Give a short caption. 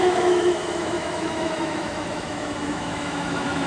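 Shonan-Shinjuku Line electric commuter train running past on the Yokosuka Line tracks. Its motor whine is a set of tones that fall slowly in pitch, over the rumble of wheels on rail.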